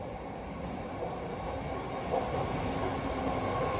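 Six-car BART Fleet of the Future train pulling into the platform: its running noise on the rails grows steadily louder, with a steady whine coming in near the end.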